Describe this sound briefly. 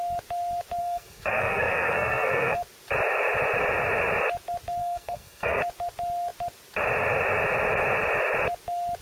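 Amateur-radio transceiver on Morse code (CW): first a Morse signal beeping through receiver static.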